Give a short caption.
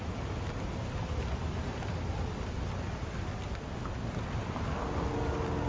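Steady city rain with a constant low traffic rumble.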